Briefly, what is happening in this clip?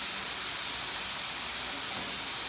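Slices of pork belly sizzling on a ridged grill pan: a steady, even hiss.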